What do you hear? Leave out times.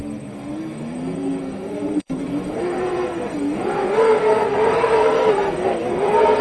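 Wind blowing with a whistling tone that wavers up and down in pitch.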